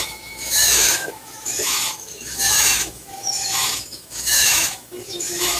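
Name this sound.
breathing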